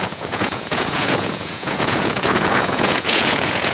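Violent storm wind gusting, a loud rushing that swells and dips unevenly as it buffets the microphone.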